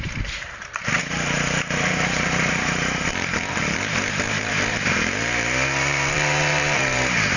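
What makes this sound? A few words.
brush cutter engine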